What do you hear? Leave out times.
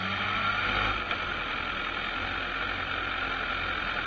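Motorcycle engine running at low town speed with steady road and wind noise; the engine note shifts a few times as it slows and picks up again.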